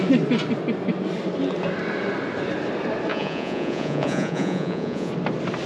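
Steady rumbling ambience of a busy hall with a constant low hum and background chatter, plus a few knocks and clunks as someone climbs into a racing truck's cab.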